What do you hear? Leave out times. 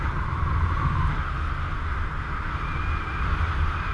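Airflow buffeting the camera microphone of a paraglider in flight: a steady low rumble of wind noise with a hiss above it, and a faint wavering whistle now and then.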